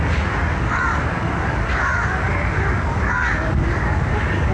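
A crow cawing, five caws spaced a little over a second apart.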